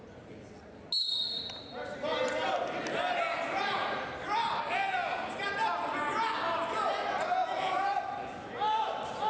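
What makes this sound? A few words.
crowd shouting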